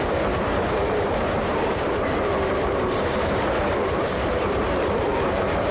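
Black/death metal from a raw demo recording: a dense, loud wall of distorted guitars and drums playing without a break.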